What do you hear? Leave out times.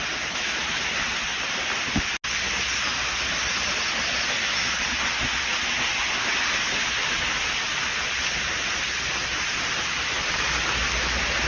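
Fern fronds and leaves rustling and brushing against the camera with many small clicks as it pushes through undergrowth.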